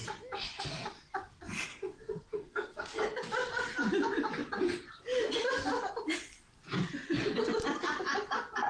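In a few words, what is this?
laughter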